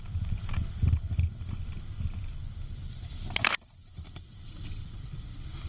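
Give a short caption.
Engine of an open-top 4x4 running at low speed over a rough dirt trail, a steady low rumble with scattered knocks and rattles from the bumps.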